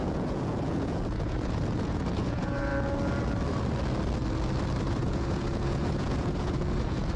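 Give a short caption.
Honda Hornet 600's inline-four engine at race pace, its revs rising and falling through the gears and corners.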